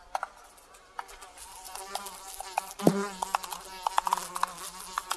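An insect buzzing on and off, among many short chirps and clicks, with one louder sharp sound about three seconds in.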